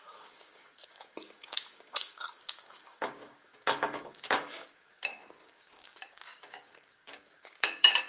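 Close-up eating sounds: a metal fork clinking and scraping on a ceramic plate while fried chicken is picked apart and chewed. The loudest clinks come in a quick cluster near the end.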